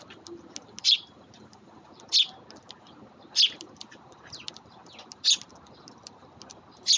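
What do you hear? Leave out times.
Eurasian tree sparrows chirping.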